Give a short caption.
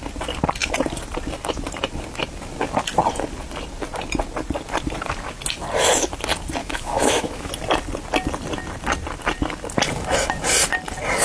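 Close-miked eating sounds: chewing and wet mouth sounds of someone eating rice with chopsticks, with frequent short clicks of chopsticks against a porcelain bowl.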